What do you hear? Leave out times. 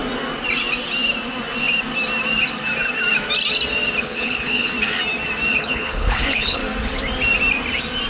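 Honey bees buzzing as they fly around and past the hive entrance, with birds chirping in the background.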